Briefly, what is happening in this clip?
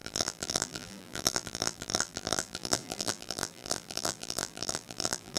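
Fast fingernail tapping and scratching on a hard, round shell held close to the microphone.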